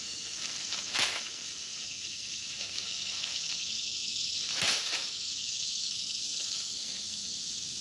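Two sudden sharp crackles of dry pine needles, about three and a half seconds apart, as a cat and a black racer snake scuffle in the pine straw. Under them runs a steady high insect chorus.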